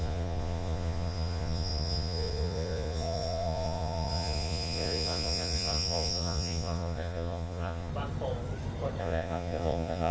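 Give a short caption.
Diesel locomotive hauling a passenger train pulling into the platform.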